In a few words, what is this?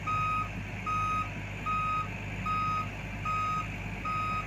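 truck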